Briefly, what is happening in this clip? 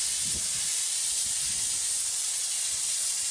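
Water jetting from a garden-hose-fed PVC spray wand, a steady hiss of spray hitting hard surfaces.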